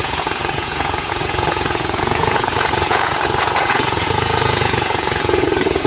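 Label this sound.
motorcycle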